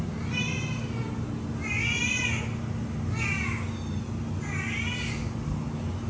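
Kitten meowing: four high-pitched meows about a second and a half apart, each rising then falling in pitch, with another starting at the very end.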